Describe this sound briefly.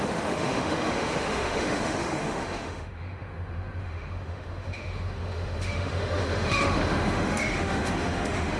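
Freight train cars rolling past close by: a steady loud rumble and clatter of wheels over the rails.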